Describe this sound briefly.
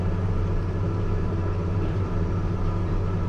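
Case IH Magnum 7130 tractor's diesel engine running steadily under load while pulling a field harrow, heard from inside the cab.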